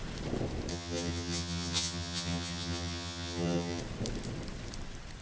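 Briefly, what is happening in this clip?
Fireplace fire crackling.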